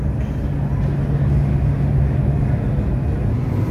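Supermarket background noise: a steady low hum with a rumble underneath, fading slightly near the end.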